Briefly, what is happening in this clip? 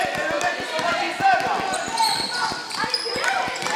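A basketball being dribbled and bounced on a gym floor, in repeated knocks, over voices of players and coaches calling and shouting throughout.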